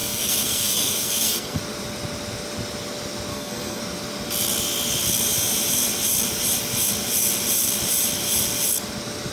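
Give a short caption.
Electric motor spinning an 80-grit sanding disc at high speed with a steady hum.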